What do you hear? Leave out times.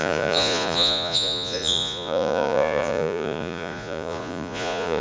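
Indistinct voices echoing in a sports hall.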